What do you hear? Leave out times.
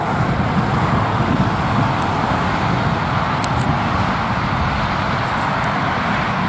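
Bucket truck's engine running as it drives.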